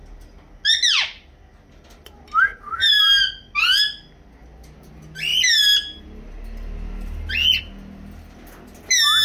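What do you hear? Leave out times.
Caged pet parrots calling.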